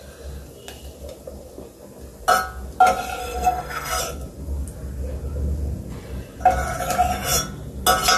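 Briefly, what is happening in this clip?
Steel ladle clinking and scraping against a stainless-steel pot as fried coconut pieces are scooped out of the ghee, in several short bursts of ringing metal strikes.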